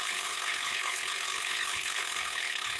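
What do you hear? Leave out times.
Geared boat winch paying out its strap as it is pulled off the drum.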